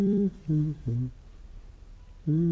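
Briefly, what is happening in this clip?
A man humming a slow tune, holding long steady notes in about three phrases with short pauses between.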